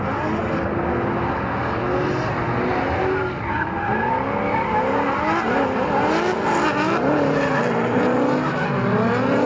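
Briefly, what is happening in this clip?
Drift cars sliding under power: their engines rev hard, the pitch swinging up and down without a break, over tyre squeal and skidding. Two or more engines overlap.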